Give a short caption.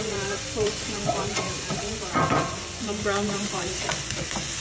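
Chopped garlic, chili, scallion and cilantro sizzling in olive oil in nonstick frying pans, stirred and scraped with a wooden spatula.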